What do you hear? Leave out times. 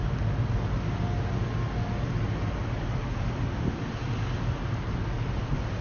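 Steady low drone of a ship's diesel engine passing on the river, with wind rumbling on the microphone.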